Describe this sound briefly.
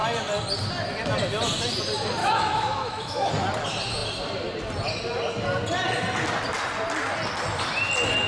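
Indoor basketball game: players' and spectators' voices echoing in a gym hall, with a basketball bouncing on the hardwood court.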